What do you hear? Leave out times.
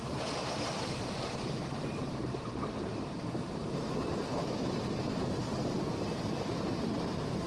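Steady mechanical rumble with a constant hiss, like heavy machinery or a vehicle running, with a few brief louder swells.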